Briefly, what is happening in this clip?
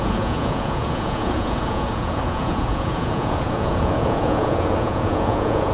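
Stadler GTW 2/6 railcar running along the line, heard from the driver's cab: a steady rumble of wheels on rail and running gear.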